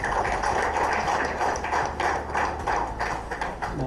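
Audience applauding: a dense, steady patter of hand claps.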